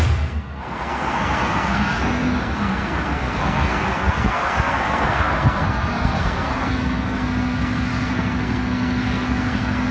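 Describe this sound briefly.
Diesel front-load garbage truck engine running.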